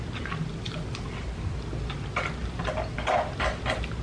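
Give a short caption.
Close-up mouth sounds of eating: irregular wet smacks, clicks and slurps as spoonfuls of soup are taken, clustered in short runs.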